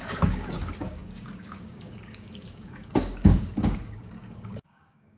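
Water draining and dripping from freshly boiled noodles in a stainless steel mesh colander over a metal sink, with a few loud knocks about three seconds in. The sound stops abruptly about four and a half seconds in.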